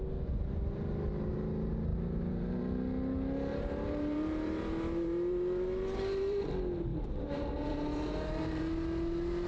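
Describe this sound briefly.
Supercharged 6.2-litre V8 of a 1,000 hp Hennessey Exorcist Camaro ZL1 1LE, with headers and straight-pipe exhaust, at full throttle from inside the cabin.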